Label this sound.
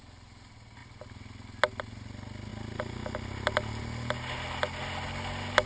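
motorcycle engine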